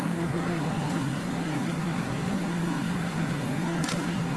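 Steady low machine hum made of several held tones, unchanging throughout, with a faint click about four seconds in.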